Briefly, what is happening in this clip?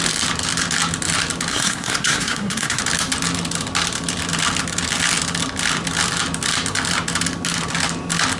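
3x3 Rubik's Cube being turned quickly by hand: a rapid, irregular run of plastic clicks and clacks as its layers rotate.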